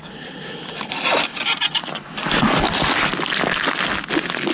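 Scraping, crunching and rustling on slushy ice and snow at the edge of an ice-fishing hole as a fish is hauled out by hand. Irregular scrapes and crackles start about a second in and grow busier about halfway through.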